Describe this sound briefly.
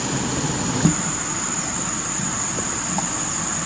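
Crickets trilling in a continuous, steady high chorus over an even background rush.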